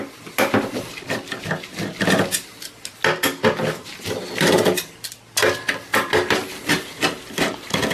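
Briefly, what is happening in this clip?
Hand screwdriver backing out the hard-drive screws from a desktop PC's steel drive cage.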